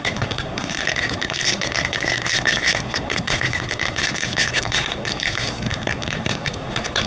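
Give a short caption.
Close-miked ASMR scratching and tapping.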